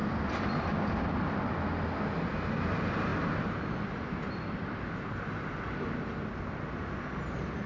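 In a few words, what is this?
jet airliner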